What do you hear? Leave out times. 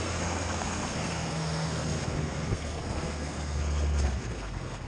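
Boat motor running under way, with water rushing and splashing along the hull.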